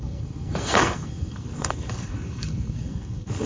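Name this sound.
footsteps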